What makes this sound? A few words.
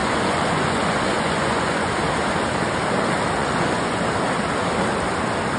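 stream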